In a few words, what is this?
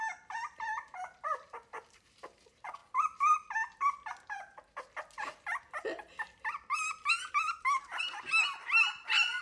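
puppy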